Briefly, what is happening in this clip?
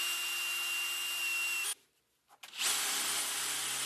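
Cordless drill boring a hole through a steel bracket plate held in a vise.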